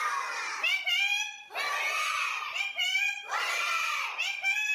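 A group of young children shouting together in a run of short, high-pitched calls, roughly one a second.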